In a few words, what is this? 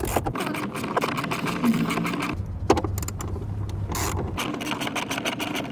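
electric screwdriver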